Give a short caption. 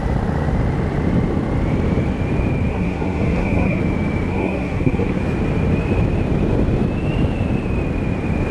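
Cruiser motorcycle's engine running steadily at road speed, heard from the bike itself, with its note drifting gently up and down through the bends, mixed with the rush of wind and road noise.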